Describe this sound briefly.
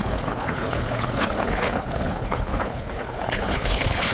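Wind buffeting the microphone over a steady low rumble, with repeated short rushes of noise.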